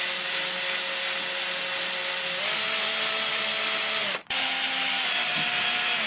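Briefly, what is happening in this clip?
Small electric drill with a twist bit drilling into the diecast metal of a toy truck's body, apparently drilling out a rivet post.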